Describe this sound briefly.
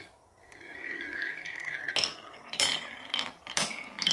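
Glass marbles rolling down curved wooden track pieces, with sharp clicks and clacks as they hit the joints and a rolling rumble as they run round a ridged wooden bowl.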